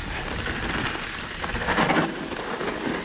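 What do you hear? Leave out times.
Specialized Stumpjumper mountain bike ridden fast over a rocky, loose trail.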